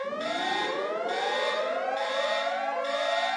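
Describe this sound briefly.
Emergency alert alarm.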